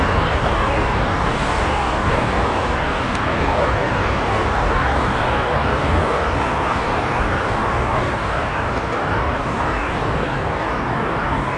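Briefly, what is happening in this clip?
Boeing 737-700 BBJ's CFM56-7B turbofan engines spooling up to takeoff thrust as the jet begins its takeoff roll.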